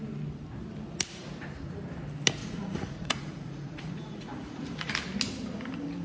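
A low, indistinct murmur of visitors' voices, crossed by a few sharp clicks and taps, the loudest about two and a half seconds in.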